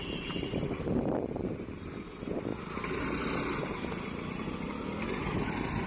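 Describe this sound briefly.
Battered gearless scooter being kick-started, its small engine running unevenly.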